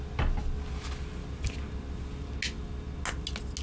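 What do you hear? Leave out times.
Hands squeezing and crushing blocks of wet, red-dyed gym chalk, giving scattered crackles and snaps.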